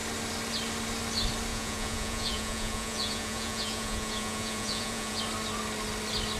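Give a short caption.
Steady hum of an idling car engine.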